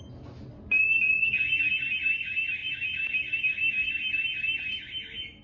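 SimpliSafe home alarm siren going off, triggered by a door opened while the system was armed and no PIN was entered. A pretty loud, high, warbling tone pulses about four times a second. It starts suddenly about half a second in and cuts off near the end as the system is disarmed.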